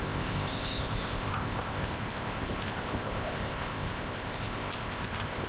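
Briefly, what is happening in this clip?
Steady rain falling, with scattered sharp ticks throughout and a low wind rumble underneath.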